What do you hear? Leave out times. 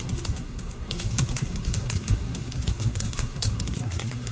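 Typing on a computer keyboard.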